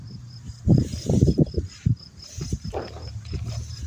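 Steady high chirping at about four chirps a second, typical of a cricket, over irregular low thumps and knocks, the loudest about a second in and again near three seconds.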